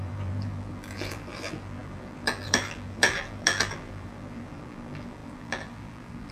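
Metal spoon clinking against a ceramic bowl: a few soft taps and scrapes, then a quick run of sharp clinks about two to three and a half seconds in, and one more clink near the end.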